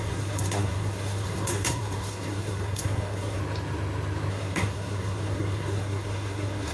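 Hot oil sizzling around rice balls deep-frying in an iron kadhai, with a few sharp pops and clicks scattered through. Some of the clicks come from a wire spider strainer knocking against the pan as it scoops the balls out of the oil.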